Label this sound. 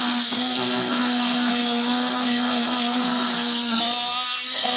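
power tool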